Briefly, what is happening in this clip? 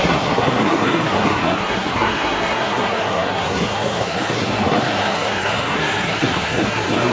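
Ocean surf: small waves breaking and washing in as white water, a steady rushing with gentle swells in loudness.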